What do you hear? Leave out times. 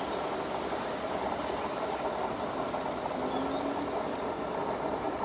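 Outdoor ambience.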